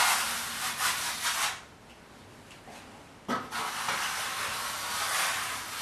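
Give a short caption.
A notched trowel scraping ready-mixed tile adhesive across a plastered wall, in two long spells of rough scraping with a short pause between.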